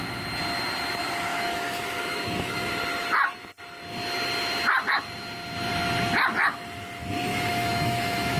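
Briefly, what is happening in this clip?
Small vacuum cleaner motor running with a steady whine while a Shih Tzu puppy barks at it in short sharp barks, about nine, some in quick pairs.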